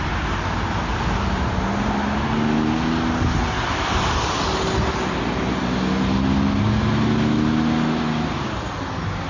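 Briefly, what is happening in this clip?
Straight-piped Kenworth T800's diesel engine pulling a heavy lowboy load, its note climbing and dropping back again and again as it shifts up through the gears.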